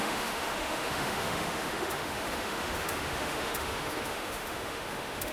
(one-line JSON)
{"title": "Ladder Bay Cave, Toroa Pont, North Shore, Auckland", "date": "2010-09-30 18:00:00", "description": "Field recording taken in a cave on Toroa Point.", "latitude": "-36.70", "longitude": "174.76", "timezone": "Pacific/Auckland"}